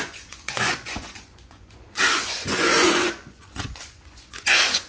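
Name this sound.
packing tape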